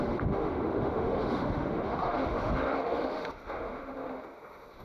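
Wind rushing over the microphone and a mountain bike rolling fast down a rough trail, tyres and frame rattling, with two sharp knocks as it goes over bumps. The noise falls away about three and a half seconds in.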